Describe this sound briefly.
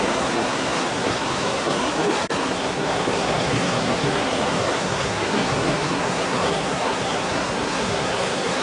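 Fast, churning river water rushing steadily around a pontoon boat.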